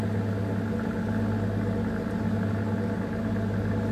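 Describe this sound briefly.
A small bunker tanker's diesel engine running steadily while under way, a low even hum with several steady tones.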